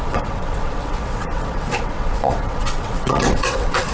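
Trading cards and foil packs being handled on a table: a few short taps and clicks, the sharpest about halfway through and a quick run of them near the end, over a low steady hum.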